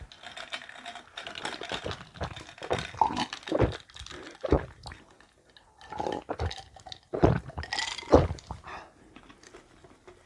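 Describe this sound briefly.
Bottled milk coffee poured from plastic bottles over ice into glasses, the pour rising in pitch as a glass fills. Ice clinks, and there are sharp clicks of bottle caps and bottles set down on the table.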